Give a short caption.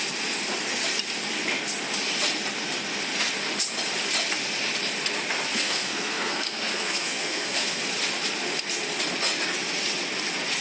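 Soft blister packing machine running: a loud, steady mechanical clatter with occasional sharp clicks.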